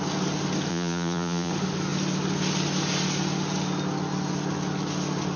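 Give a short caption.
A small engine idling, giving a steady low hum that does not change in pitch or level, with a light hiss above it.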